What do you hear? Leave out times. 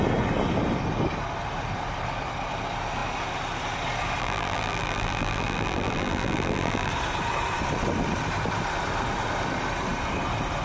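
A 302 cubic-inch V8 idling steadily, heard close-up from the open engine bay.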